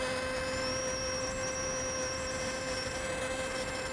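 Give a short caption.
The HobbyKing Bixler 1.1's 2620 1900kv brushless outrunner motor and propeller, heard from a camera on the plane, run steadily under a constant hum and air rush. A high motor whine rises and falls several times as the throttle is worked.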